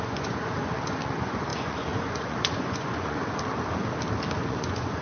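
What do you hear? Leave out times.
Wood fire burning damp firewood in a steel burn barrel, giving off scattered, irregular sharp pops and crackles over a faint steady rush.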